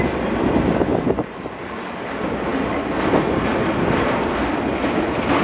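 SEPTA rail train's rail-carrying flatcars rolling past close by on steel wheels, a continuous loud rumble and rattle that dips briefly about one and a half seconds in.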